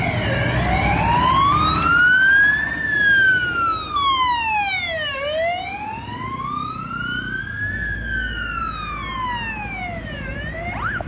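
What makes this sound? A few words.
siren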